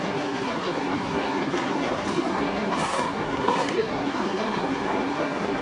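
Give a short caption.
1887 Eickhoff four-stroke hot-bulb hit-and-miss engine (8 hp, kerosene) running slowly: a steady mechanical clatter from its valve gear and side shaft.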